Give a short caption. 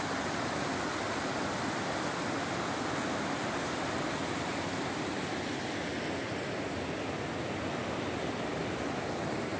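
Floodwater from a full reservoir spilling over its rocky overflow spillway, churning in white rapids into the river below. It gives a steady, loud rushing sound throughout.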